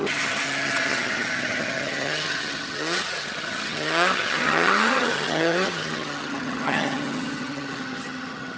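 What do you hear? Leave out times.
Snowmobile engine running.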